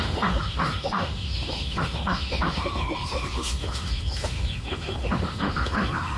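Chickens clucking in short calls, with a dense chatter of high chirps from small birds behind them.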